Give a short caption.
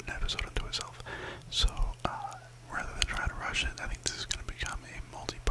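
Close-miked whispered speech, with many small sharp clicks between words and a steady low hum underneath.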